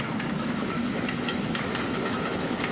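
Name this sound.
train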